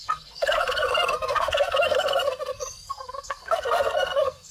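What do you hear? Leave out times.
Domestic turkeys gobbling.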